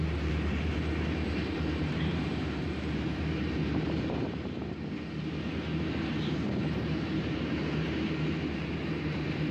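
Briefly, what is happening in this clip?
Freight train's diesel locomotive horn sounding for a grade crossing.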